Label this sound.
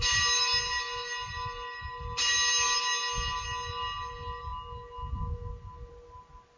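bell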